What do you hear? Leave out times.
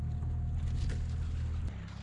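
A fishing boat's engine running steadily, its pitch stepping up and down slightly now and then, with wind buffeting the microphone.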